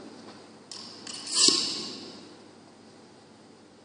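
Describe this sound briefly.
A barbell being loaded with a bumper plate.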